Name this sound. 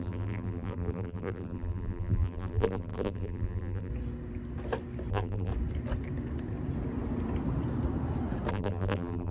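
traffic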